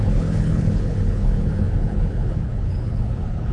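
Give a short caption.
City road traffic: a steady low rumble of cars and other vehicles running along the street.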